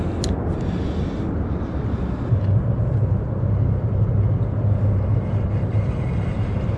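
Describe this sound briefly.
Steady low rumble with a few sharp clicks.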